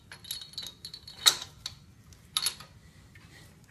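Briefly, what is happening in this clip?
Light metal clicks and clinks as a main bearing cap is handled and seated on the crankshaft in a bare 5.7L HEMI engine block. A few separate clinks.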